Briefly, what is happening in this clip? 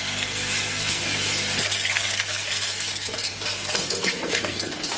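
Continuous dense rattling and clinking of small tablets jostling along the grooved stainless-steel vibratory feeder trays of a 16-channel tablet counting machine.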